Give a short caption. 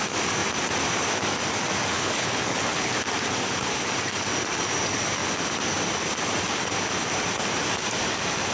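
Steady rain falling, with scattered heavier drops landing at irregular moments, and a thin steady high-pitched tone underneath.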